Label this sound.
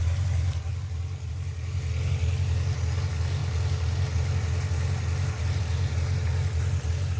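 car engine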